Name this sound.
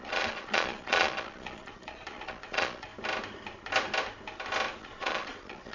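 stirring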